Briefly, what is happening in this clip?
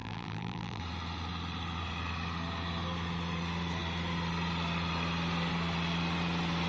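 Kubota M6040SU tractor's diesel engine running steadily while pulling a rotary tiller through wet paddy mud, with the tiller churning underneath.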